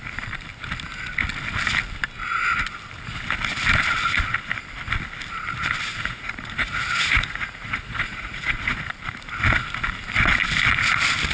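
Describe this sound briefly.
Skis swishing through deep powder snow in uneven surges, with sharp knocks now and then.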